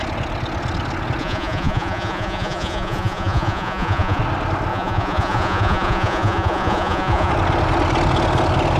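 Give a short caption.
BR Class 33 diesel locomotive 33053 approaching with a passenger train.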